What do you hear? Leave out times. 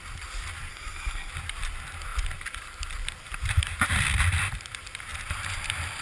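Wind rushing over a helmet-mounted camera's microphone and skis hissing through snow on a downhill run.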